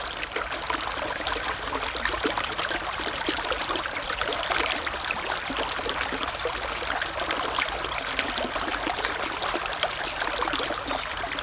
Soundscapes > Nature
A recording of water flowing through a small stream in a residential area.